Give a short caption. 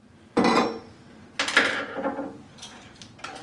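Metal clanks and knocks from a heavy core-and-coil metal halide ballast being worked loose inside the fixture's metal housing and lifted out.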